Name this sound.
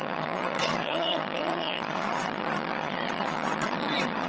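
voice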